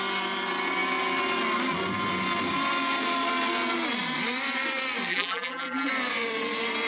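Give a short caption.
Several radio-controlled racing boats running together on the water, their engine pitches overlapping and rising and falling as they race.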